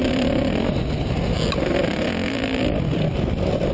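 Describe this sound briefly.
Dirt bike engine heard on board while riding a motocross track, revving up and down through the throttle and gear changes, loud and continuous.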